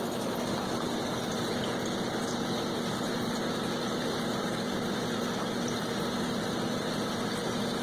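Reef aquarium running: a steady hiss of circulating, trickling water from the tank's pumps, with a steady low hum from the pump motor.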